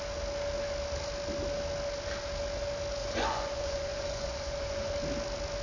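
Steady electrical hum: one constant tone over low hiss, with a faint brief sound about three seconds in.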